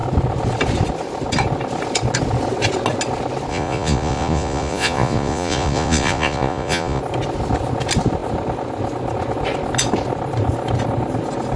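Scattered light clicks and scrapes of a gloved hand working inside the empty aluminium gear housing of a demolition hammer, over a steady low background hum.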